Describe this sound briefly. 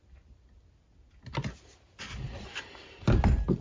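Hand tools and plastic chainsaw parts being handled at a workbench: scattered clicks, rubs and small scrapes of a driver and screws against the saw's housing.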